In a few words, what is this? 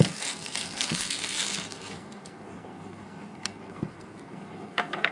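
plastic wrap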